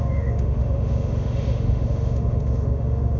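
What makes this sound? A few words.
cat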